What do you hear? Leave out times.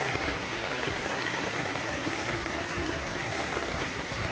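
Heavy rain falling steadily on an umbrella overhead and on the lake's surface.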